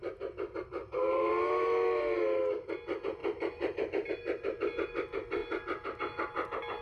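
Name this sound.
model train sound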